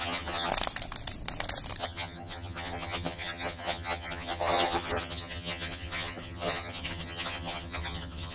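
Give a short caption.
Metallized plastic biscuit wrapper crinkling continuously as fingers squeeze and work it, and being torn open, with brief lulls in the crackle.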